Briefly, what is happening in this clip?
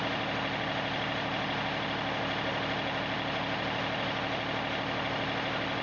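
Yanmar 36 hp diesel engine of a Wood-Mizer LT40 Wide sawmill running steadily at idle.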